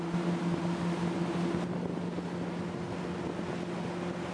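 Sea Swirl 2101's sterndrive engine running steadily at cruise on plane, around 2,800 to 3,000 RPM, as a steady drone under the rush of wind and water.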